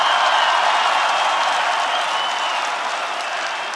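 Large stadium crowd applauding, the applause slowly dying down.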